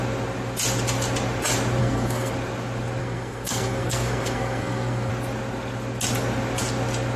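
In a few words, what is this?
food handling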